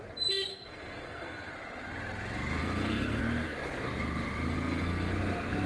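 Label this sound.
motorcycle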